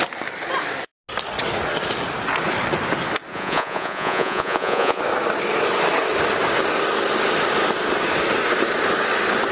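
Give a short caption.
Skateboard wheels rolling on concrete, with sharp clacks of tail pops and landings and the scraping of the board grinding and sliding on ledges. The sound breaks off abruptly several times between clips.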